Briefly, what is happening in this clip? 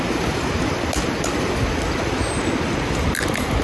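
Raw eggs being cracked against the rim of an enamel bowl and their shells pulled apart.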